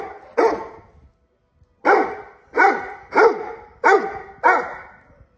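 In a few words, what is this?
dog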